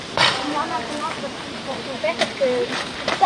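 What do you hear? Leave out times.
Paintball markers firing.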